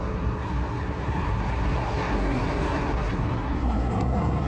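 Steady outdoor background noise: a low, even rumble of street traffic.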